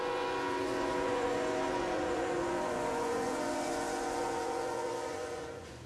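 A CSX diesel freight locomotive's multi-chime air horn sounds as the engine passes, and its chord drops in pitch about one and a half seconds in as it goes by. The horn stops about five and a half seconds in, leaving the rumble and clatter of coal hopper cars rolling past.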